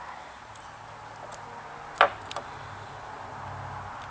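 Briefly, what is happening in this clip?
Small metal parts of a model steam engine connecting rod clicking and clinking as they are fitted together by hand with a hex key and pin. The clicks are sparse and short.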